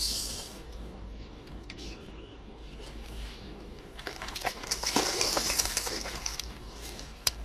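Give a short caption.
A hooked trout splashing and thrashing at the water surface close in during the fight, in two main bouts of splashing.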